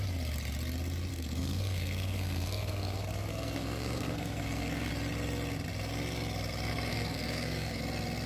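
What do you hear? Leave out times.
Lifted Ford pickup mud truck's engine revving hard under load as it drives through a mud pit, the pitch rising and falling with the throttle, with mud and water splashing from the tires.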